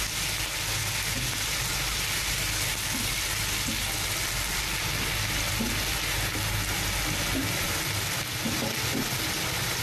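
Oil sizzling steadily in a nonstick frying pan as sliced onions, green chillies and ginger-garlic paste fry, stirred with a silicone spatula.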